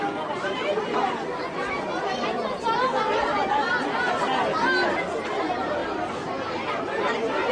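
Many voices talking at once: crowd chatter.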